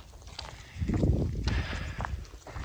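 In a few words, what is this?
footsteps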